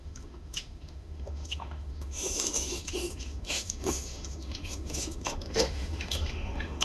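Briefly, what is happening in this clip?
Two people biting and chewing chicken curry and rice, with many short clicking and crunching mouth sounds, over a steady low hum.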